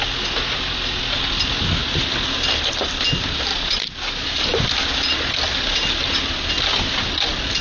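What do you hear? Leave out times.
Inside a 4WD driving slowly over a rough dirt fire trail: a steady low engine drone under a constant run of rattles, clicks and knocks as the vehicle bumps along.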